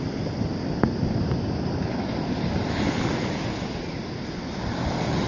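Ocean surf washing onto the beach with wind buffeting the microphone. The hiss of the breaking waves grows stronger about two and a half seconds in, and there is one short tick about a second in.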